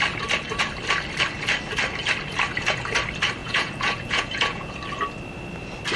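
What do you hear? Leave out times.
Water sloshing and knocking inside a closed Klean Kanteen TKWide stainless steel bottle shaken hard upside down, its twist cap screwed tight.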